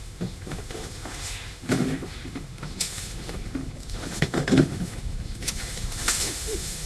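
A person eating from a plate with a spoon: several sharp clicks of the spoon against the plate, and chewing and mouth sounds, with birds calling in the background.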